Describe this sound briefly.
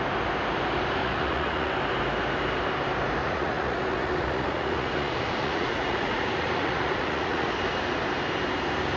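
Widebody cargo jet in DHL livery taxiing, its jet engines running at low taxi power.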